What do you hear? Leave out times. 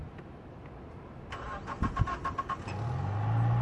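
Boeing 737-800's CFM56 jet engines running at taxi power with a steady high whine, over a lower engine drone that rises and falls in pitch several times.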